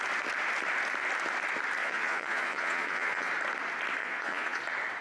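A congregation applauding: a dense patter of many hands clapping that dies away near the end.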